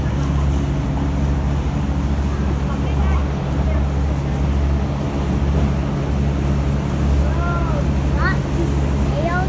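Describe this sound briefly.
A steady low mechanical hum, with faint scattered voices of people nearby and a few brief clatters.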